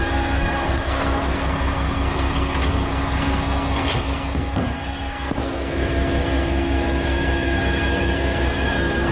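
Skid steer's diesel engine running steadily under load, powering the Mud Demon concrete pump's hydraulics, with a low pulsing rumble and steady hum. A single sharp knock about four seconds in.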